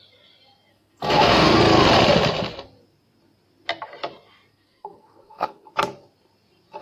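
Electric sewing machine running in one short burst of about a second and a half, its motor speeding up and then slowing. A few light clicks follow.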